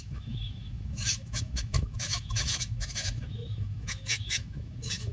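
Doms Refillo marker writing on paper: a run of short, faint scratchy strokes as lines and a word are drawn.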